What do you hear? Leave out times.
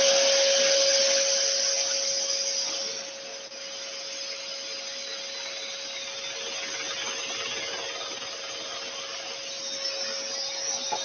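Axminster Trade AT406SS scroll saw running and cutting a board along a template, with a steady hum from the machine.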